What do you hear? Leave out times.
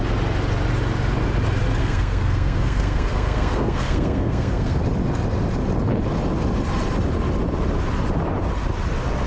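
Steady wind noise on the microphone from riding pillion on a moving motorcycle taxi, mixed with the motorbike's engine and road noise.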